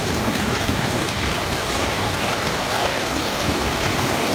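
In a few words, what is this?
waves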